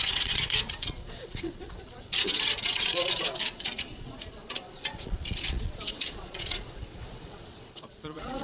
placetellers walk bratislava :: kamenne namestie - placetellers walk :: namestie snp
about 20 people on their way...
abstract:
short discussion about where to go :: so, heading to kamenne namestie, which is identified as "kamideme namestie" - "where do we go square" :: some street merchants on the way :: all the best for your health! :: sounds of the traffic light